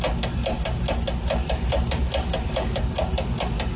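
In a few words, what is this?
clicking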